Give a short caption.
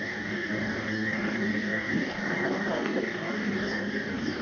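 Low hum of idling safari vehicle engines under a steady high-pitched drone.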